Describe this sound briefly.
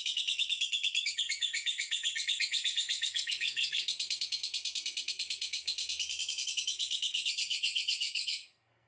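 Masked lovebird's long 'ngekek' trill.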